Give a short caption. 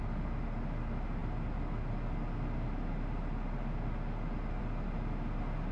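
Volvo EC60E mini excavator's diesel engine running steadily at a constant speed, heard from the operator's seat with the bucket held still.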